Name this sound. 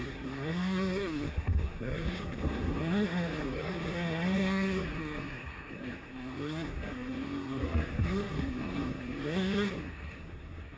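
dirt bike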